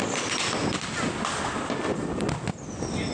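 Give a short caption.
Distant aerial fireworks going off in a rapid string of sharp reports and crackles, with a few high falling whistles.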